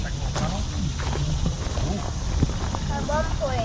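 Footsteps crunching on a wood-chip mulch path, a steady run of short steps, with people's voices talking indistinctly nearby, clearest near the end.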